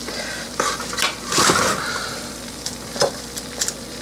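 Metal tongs clicking and scraping against a metal baking sheet and a plate as pieces of oven-fried chicken are lifted off the pan: a handful of scattered clicks, the sharpest about a second in and again at the very end, over a faint steady hiss.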